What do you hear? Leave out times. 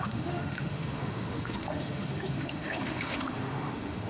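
Water sloshing and splashing in a steel bowl as hands rub and rinse whole sole fish, with irregular small splashes and drips.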